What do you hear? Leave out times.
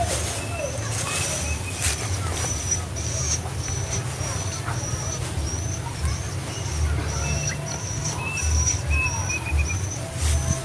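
Outdoor pond-side ambience.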